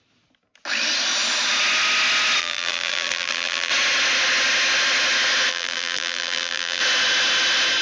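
Festool Domino DF 700 joiner, hooked up to a dust extractor, switching on abruptly about half a second in and running loud and steady while held against a timber beam to cut a mortise. Its pitch shifts slightly near the end.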